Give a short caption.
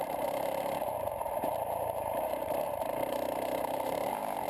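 Yamaha YZ450F single-cylinder four-stroke dirt bike engine running under way, its revs rising and falling as the bike rides along a dirt track, over a steady rush of wind noise.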